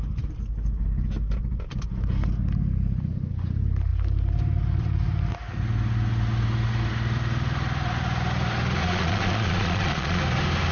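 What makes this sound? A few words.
car engine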